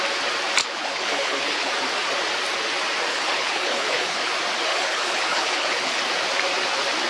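Steady, even hiss of outdoor forest ambience, with one sharp click about half a second in.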